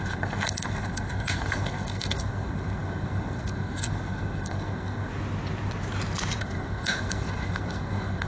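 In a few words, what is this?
knife sheath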